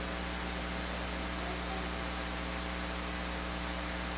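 Steady electrical mains hum with a low hiss.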